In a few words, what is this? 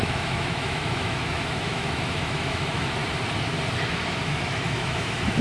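car interior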